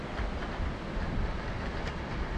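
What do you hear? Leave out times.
Steam locomotive hauling a goods train of wagons past, running steadily along the line.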